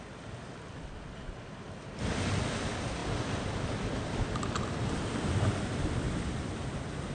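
Sea surf washing over a rocky shore, with wind buffeting the microphone. The rushing noise turns suddenly louder about two seconds in.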